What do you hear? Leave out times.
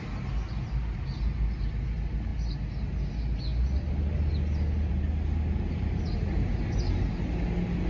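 Car cabin noise while driving slowly on a paved road: a steady low rumble of the engine and tyres, heard from inside the car.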